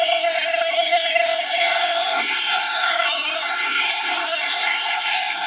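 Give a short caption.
Table-mounted router spinning a large template bit as it trims a hard maple table leg to shape. Its high motor whine wavers in pitch as the cut loads and eases.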